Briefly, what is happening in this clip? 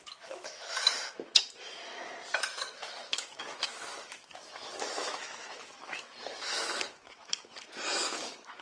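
Eating utensils clinking and scraping against bowls and dishes, in many irregular short knocks and clinks.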